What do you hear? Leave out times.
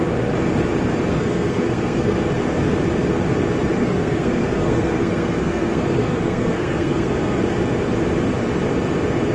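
Steady running noise of a film-converting machine feeding HDPE plastic film over its rollers: a constant mechanical hum with several steady tones.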